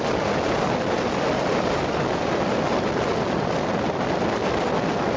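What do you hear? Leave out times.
Wind buffeting the camera microphone: a steady, dense rushing noise with no let-up.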